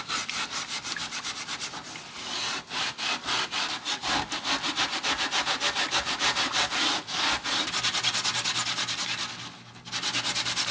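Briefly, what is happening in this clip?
Green abrasive scouring pad scrubbing a rusty Joseon sickle blade in a shallow steel tray of water.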